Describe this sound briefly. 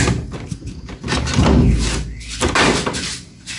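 Irregular clicks, knocks and plastic handling noises as a small rubber hose is pushed onto a washing machine's plastic water inlet solenoid valve.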